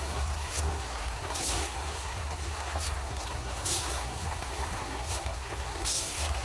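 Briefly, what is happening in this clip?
A crowd of fish splashing and churning at the water's surface as they feed.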